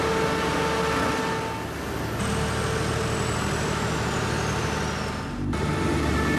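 Truck-mounted fog cannon's large fan blowing out water mist, a loud steady rush with a steady whine over it and the truck's engine running underneath. The sound changes abruptly twice, about two and five and a half seconds in.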